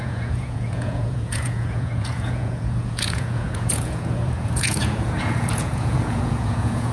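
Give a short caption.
Footsteps through an overgrown yard, heard as faint, irregular crackles and snaps over a low steady hum.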